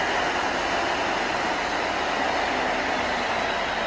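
Wamos Air Airbus A330 jet airliner running at the gate: a steady rushing rumble with a faint high whine.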